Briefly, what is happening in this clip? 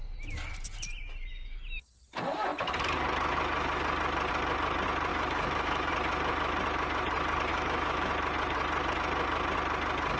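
Tractor engine running steadily.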